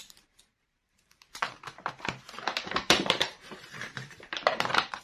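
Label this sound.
plastic packaging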